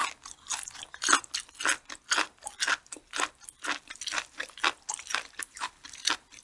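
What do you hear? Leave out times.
A person chewing food close to the microphone, with a dense run of crisp, wet mouth clicks and smacks.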